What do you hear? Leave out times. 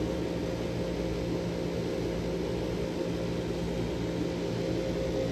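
A steady machine hum with a constant mid-pitched tone over an even hiss.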